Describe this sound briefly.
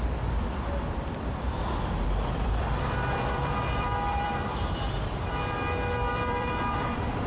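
City street traffic: a steady noise of passing cars.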